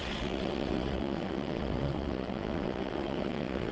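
Car AC recharge machine running: a steady mechanical hum with a noisy hiss.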